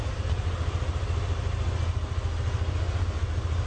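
Yamaha Aerox 155 scooter's single-cylinder engine in a superstock (raised-compression) build, idling with a steady low throb. The builder judges the idle good, showing that the higher compression has not made it rough.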